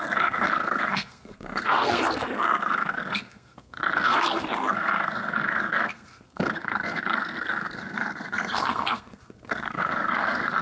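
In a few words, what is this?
dog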